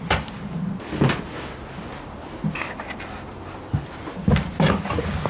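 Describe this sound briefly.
Footsteps over a wooden door sill and bare floorboards: irregular knocks and scuffs.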